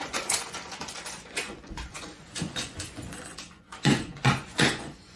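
Hand smacking a small can of pet food over and over to knock the food loose. Faint rustling and clicks at first, then three loud knocks about four seconds in, then a steady run of taps, about three a second.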